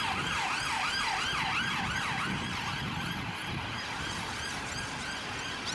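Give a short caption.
Police car sirens yelping in a fast rise-and-fall, with traffic and engine noise underneath.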